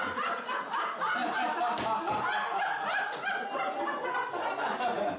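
A small group of people laughing loudly together, several voices overlapping.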